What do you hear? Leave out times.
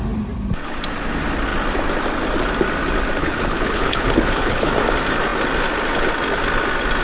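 An off-road vehicle's engine pulling through the gears, its pitch climbing steadily and dropping back at each shift. After a cut, loud rough driving noise with many small knocks and rattles from a rutted dirt track.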